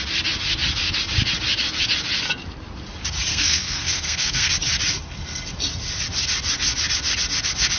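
Brass wire scouring pad scrubbing the soot-blackened ceramic surface of a raku-fired urn, cleaning off the smoke-reduction carbon to reveal the glaze. Quick back-and-forth scratching strokes, about five a second, stopping twice for about half a second.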